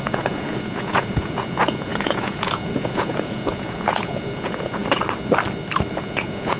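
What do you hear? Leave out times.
Close-miked eating sounds: a person chewing soft, sauced noodles, with scattered sharp clicks and taps.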